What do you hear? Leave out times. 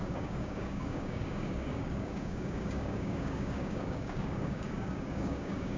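Interior running noise of a Taiwan Railway Taroko Express tilting electric train (TEMU1000) at speed: a steady rumble of wheels on rail.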